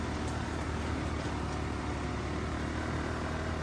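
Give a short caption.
ATV (quad bike) engines running steadily at low trail speed, a constant low engine drone.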